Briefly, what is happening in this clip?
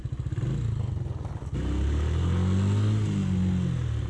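Romet K125's 125cc single-cylinder four-stroke engine running under way on a dirt road.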